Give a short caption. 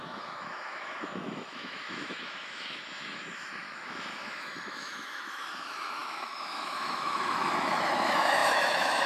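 Radio-controlled model of a CT-114 Tutor jet trainer in flight.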